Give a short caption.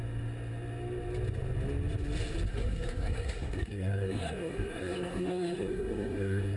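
Trabant 601's two-stroke two-cylinder engine running hard under load, its pitch climbing as it accelerates.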